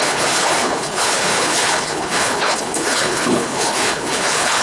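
Prada nylon backpack being handled and turned over: soft, irregular fabric rustling with a few small sharp clicks from its straps and fittings, the sharpest about two and a half seconds in.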